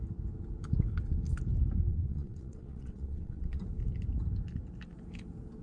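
Scattered small clicks and rustles of hands working a hook out of a small fish close to the microphone, over a steady low rumble.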